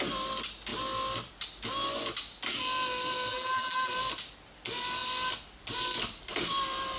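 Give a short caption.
Metal window regulator and its cables being handled: scattered clicks, knocks and rustles.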